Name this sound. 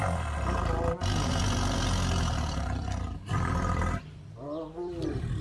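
tiger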